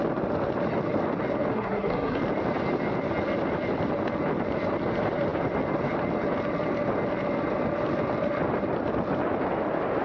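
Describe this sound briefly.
An engine running at a steady speed under a dense rush of noise, with a few sharp knocks along the way.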